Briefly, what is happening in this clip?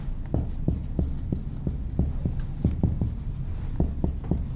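Marker writing on a whiteboard: a faint, irregular run of quick taps and scrapes as the letters are stroked out.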